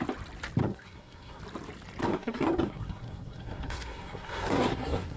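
Water splashing against the hull of a wooden outrigger boat, twice, near the middle and near the end, over steady wind, with one sharp knock on the wooden boat about half a second in.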